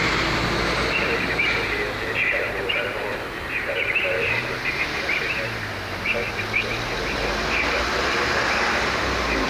Witkiewicza, Szczecin, Poland
At the pedestrian crossing.
21 November 2010